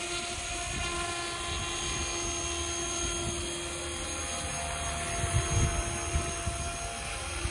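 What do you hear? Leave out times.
Radio-controlled model helicopter, a Super Voyager E wearing an Ecureuil scale body, flying: a steady whine from its motor and rotors that slowly bends in pitch as it passes and heads away. Wind knocks on the microphone now and then.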